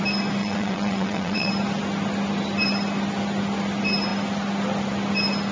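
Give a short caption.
Portable induction heater running as its handheld copper coil heats a steel cylinder.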